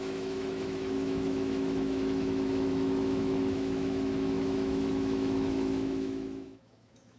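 Motorboat engine running steadily under way, a constant hum over the rush of water and wind; it gets louder about half a second in and cuts off abruptly near the end.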